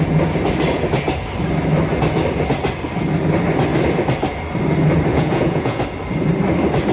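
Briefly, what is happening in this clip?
Container freight train passing close by.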